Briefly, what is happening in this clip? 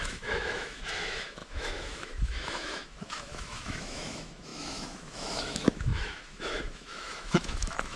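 A rock climber's hard, rhythmic breathing close to a helmet-mounted microphone as he works up a granite crack. Occasional sharp clicks and scrapes of hands, shoes and gear on the rock.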